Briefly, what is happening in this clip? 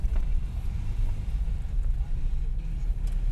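Steady low rumble of a car driving, heard from inside the cabin.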